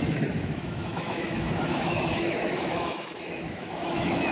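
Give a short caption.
Intermodal freight train of container-laden well cars rolling past close by: loud, steady wheel-on-rail noise that swells and dips as each car's wheels go by.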